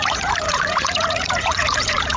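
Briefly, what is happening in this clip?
Water pouring and trickling, a steady unbroken splashing flow.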